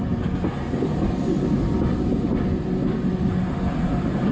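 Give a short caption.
A steam-hauled heritage train running along the line, heard from aboard a carriage: steady rolling noise with the wheels clattering over the rails.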